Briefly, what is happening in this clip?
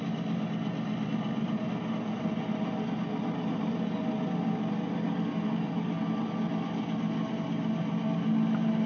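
Two GE diesel-electric freight locomotives, a CP ES44AC and an AC4400CW, run as they approach.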